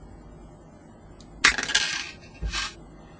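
A sharp click, then a brief rustle and a softer knock, as small parts and wires are handled on a desk.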